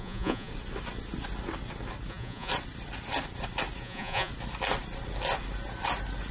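Matza being bitten and chewed: a run of about seven sharp, crisp crunches, roughly one every half second or so, starting about two and a half seconds in, after a few faint ticks.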